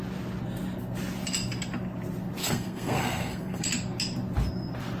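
A few scattered light metallic clicks and clinks of a hand tool against the gears and housing of a Triumph TR6 differential, with a dull thump a little after four and a half seconds, over a steady low hum.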